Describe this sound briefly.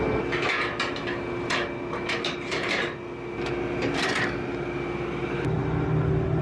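John Deere S770 combine running, a steady hum with a few held tones.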